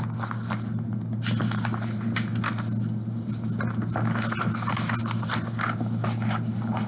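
Objects being handled and shifted on a table: scattered small clicks, taps and scrapes over a steady low hum.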